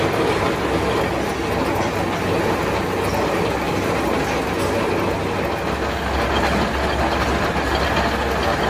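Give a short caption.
Gear hobbing machine cutting the teeth of a steel motorcycle sprocket under cutting oil: steady mechanical running and cutting noise.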